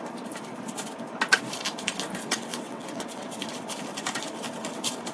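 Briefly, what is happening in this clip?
Wooden chopsticks clicking and scraping against a black plastic takeout container as food is picked out of it, faint and scattered.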